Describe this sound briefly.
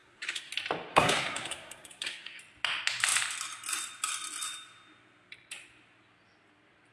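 Glass marbles clattering down a wooden marble-run slope over its raised bumps, in several bursts of rapid clicking.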